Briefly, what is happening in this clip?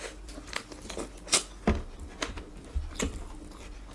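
Close-up eating sounds: a bare hand squelching and mixing rice with curry gravy on a metal tray, alongside wet chewing and mouth smacks. These come as many short, irregular clicks and smacks.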